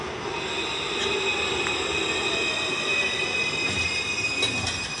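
C-class (Alstom Citadis) tram's wheels squealing as it rounds the curve, a steady high-pitched squeal at several pitches at once over the rumble of the moving tram, starting about half a second in.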